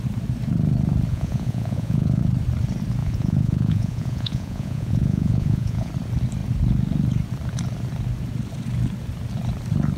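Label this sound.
cat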